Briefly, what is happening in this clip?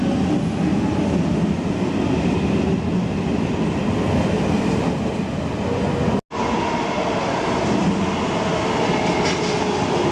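Helsinki Metro train running past an underground station platform.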